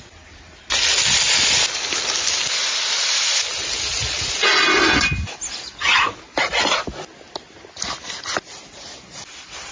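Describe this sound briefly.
Knife cutting and scraping through raw liver and heart on a wooden cutting board, with wet handling of the meat and scattered knocks.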